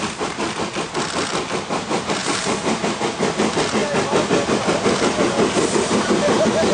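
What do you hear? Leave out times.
Two metre-gauge steam tank locomotives working hard side by side, their exhaust chuffs falling irregularly out of step. The sound grows steadily louder as they approach, ending in a heavy rumble of running gear and wheels as the trains pass close.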